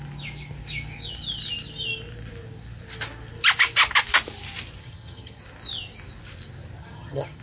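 Small birds chirping and twittering in the background. About three and a half seconds in there is a quick run of five loud, sharp clicks, the loudest sound here.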